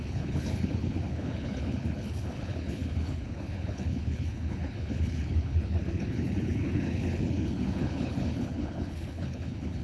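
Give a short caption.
Freight train coal cars rolling past.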